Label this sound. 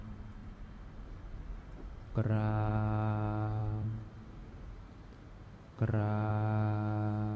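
chanting voice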